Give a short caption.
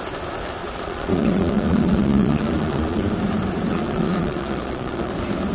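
Insects calling steadily.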